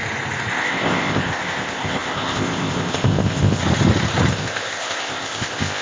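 Heavy-rescue fire truck's diesel engine rumbling as it rolls slowly past close by, loudest about three to four seconds in, then fading.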